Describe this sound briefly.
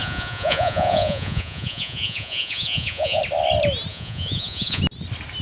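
Birds chirping and calling.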